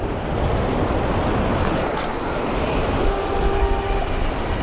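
Wind buffeting the microphone over surf washing against jetty rocks, a steady rumbling rush. A single sharp click comes about two seconds in, and a faint thin whine holds for about a second a little past the middle.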